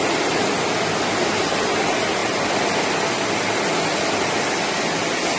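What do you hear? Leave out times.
Banana chip production-line machinery running with a steady, loud hiss.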